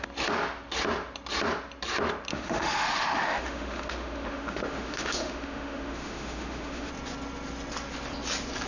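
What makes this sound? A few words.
cleaver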